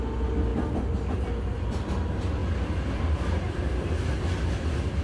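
Osaka Metro 22 series subway car running, heard from inside the passenger cabin: a steady low rumble of wheels on rail with a faint motor whine. A few wheel clicks over rail joints come about one and a half to two and a half seconds in.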